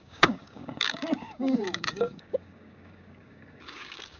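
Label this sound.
water sloshing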